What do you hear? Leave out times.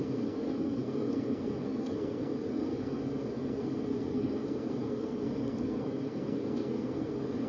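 Steady whir of a fan or air-handling unit, even and unchanging, with a couple of faint light ticks.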